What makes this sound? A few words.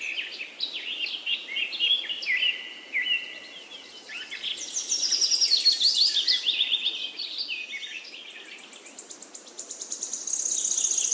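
bird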